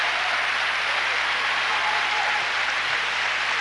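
Large arena crowd applauding steadily, a very warm ovation for an ice-dance performance.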